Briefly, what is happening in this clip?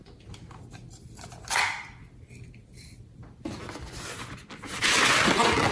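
Filled rubber balloons being handled and snipped open with scissors.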